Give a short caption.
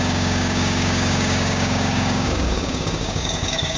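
A few faint clicks and knocks.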